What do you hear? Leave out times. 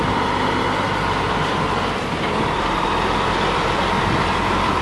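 DAF XF heavy recovery truck's diesel engine running as the truck reverses slowly past at close range, growing louder as it comes alongside.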